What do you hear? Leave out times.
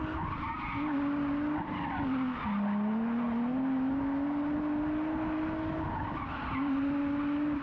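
Infiniti G35's V6 engine held high in the revs while the car drifts, its pitch dipping and climbing, with tyres squealing on the pavement.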